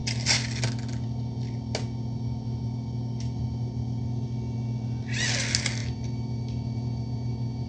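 Roborock Saros Z70 robot vacuum with its arm stowed, giving a steady low motor hum with a few light clicks and a brief whirring squeal about five seconds in. Its electric hatch is failing to close because crumpled paper is caught on the lid.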